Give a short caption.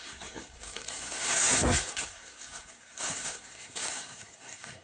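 Plastic grocery bags being handled and rustling.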